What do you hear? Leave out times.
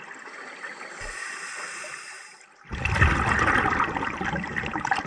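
Underwater scuba breathing through a regulator: a hiss as the diver breathes in.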